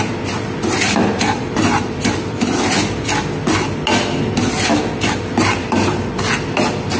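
Wooden spoon stirring and scraping dry semolina around a frying pan as it roasts on a low flame: a gritty rasp in repeated strokes, a few per second, with an occasional sharper tap of the spoon on the pan.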